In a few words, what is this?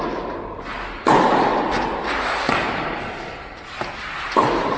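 tennis ball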